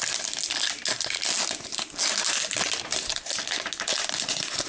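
Foil wrapper of a Pokémon XY Furious Fists booster pack crinkling and tearing as it is pulled open by hand, a dense run of sharp, irregular crackles.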